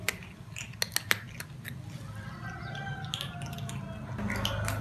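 A cat chewing hard dry kibble: a run of irregular sharp crunches and clicks.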